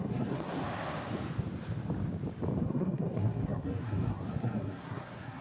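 Surf washing up a sandy beach, with the foam of a wave hissing about a second in, under a heavy rumble of wind buffeting the microphone.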